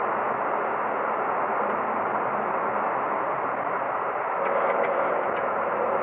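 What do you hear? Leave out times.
Steady rush of engine and airflow noise heard inside a Boeing 737-800 cockpit at takeoff and initial climb.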